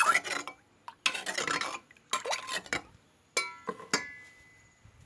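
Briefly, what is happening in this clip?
A spoon scraping and swishing yanang leaf juice around a mortar in three bursts, rinsing out the last of the pounded curry paste.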